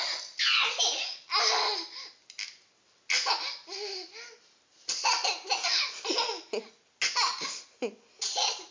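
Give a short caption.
A toddler laughing hard in repeated fits.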